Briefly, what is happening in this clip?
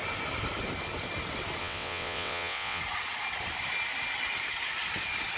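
Electric motor of a floor-mounted diamond core drill running steadily while an 8-inch core bit grinds through Tyndall limestone, with a high motor whine over the grinding.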